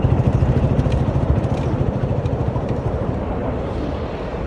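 An off-road motorcycle engine running with a rapid low pulsing, mixed with wind noise on the microphone.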